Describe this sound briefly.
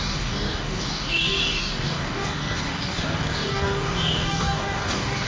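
City street ambience: a steady rumble of traffic.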